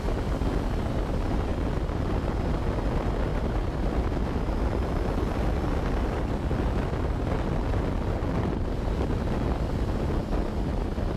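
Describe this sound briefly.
Loud, steady wind noise buffeting the microphone over the engine of an open-cockpit MNR Vortx track car lapping at speed. The car is powered by a Honda CBR1000RR Fireblade inline-four motorcycle engine.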